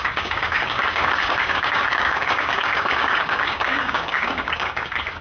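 Audience applauding for about six seconds, starting suddenly and tapering off near the end.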